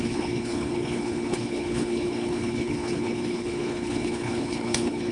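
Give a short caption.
A steady low hum with faint, scattered clicks of a small dog chewing a snack.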